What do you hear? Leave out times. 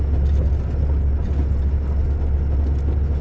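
Car driving.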